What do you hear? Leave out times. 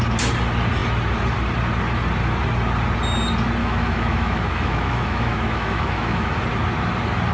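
Elevator machinery running with a steady low hum.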